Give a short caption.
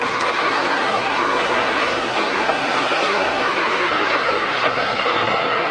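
Boeing 787 Dreamliner's jet engines on a landing.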